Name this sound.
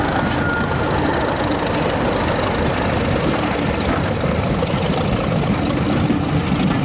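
diesel locomotive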